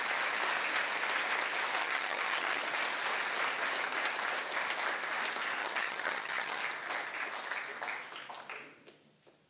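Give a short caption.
Audience applauding.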